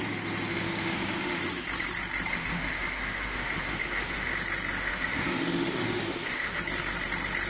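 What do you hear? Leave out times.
A 6.5 L turbo diesel V8 with a center-mount turbo, running on an engine stand and revved by hand: several short blips.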